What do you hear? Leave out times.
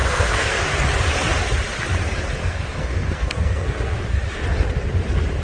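Small waves washing onto a sandy shore.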